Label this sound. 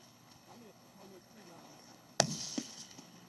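medicine ball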